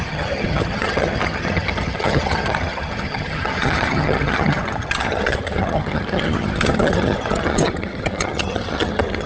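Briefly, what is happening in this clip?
Mountain bike ridden fast down a dirt trail: a steady rumble of tyres on dirt with frequent sharp clicks and knocks as the bike rattles over bumps, heard through a handlebar-mounted camera.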